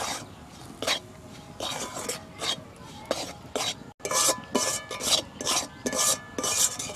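A spatula scraping and stirring dry toast-biscuit crumbs and spice masala around a metal kadai, in repeated short strokes. The strokes come about once a second at first, and after a short break about halfway they come quicker, about two a second.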